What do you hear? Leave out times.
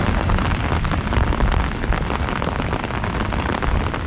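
Steady rain falling, dense with the small taps of individual drops, over a low rumble that comes and goes.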